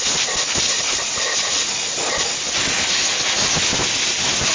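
Compressed-air blow gun hissing steadily as it blows metal chips out of a freshly sawn slot in a metal block.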